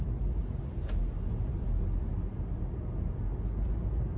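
Steady low road and engine rumble inside the cabin of a moving car, with a single sharp click about a second in.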